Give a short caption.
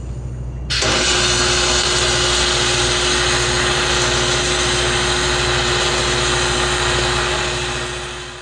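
Electric welding arc on the boat's metal cap rail.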